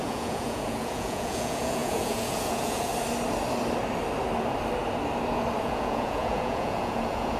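Tokaido Shinkansen Kodama train pulling slowly out of the platform: a steady running noise of its motors and wheels, with a faint low hum that comes in about halfway through.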